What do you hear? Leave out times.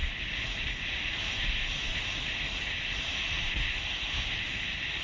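Small motorboat running fast over open water: steady engine drone mixed with rushing water, spray and wind buffeting the microphone.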